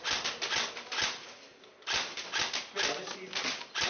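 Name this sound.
airsoft gun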